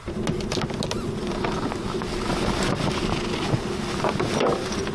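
Steady low buzzing hum with scattered clicks and knocks from handling and opening a hard-shell roof-top tent on a car roof.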